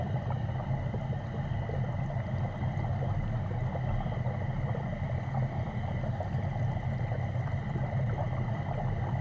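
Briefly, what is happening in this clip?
Water streaming and bubbling into a fish tank from its inflow pipe, heard through an underwater camera: a steady rushing noise.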